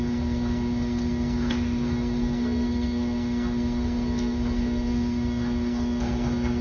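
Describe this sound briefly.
Steady electrical mains hum, with faint, irregular ticks.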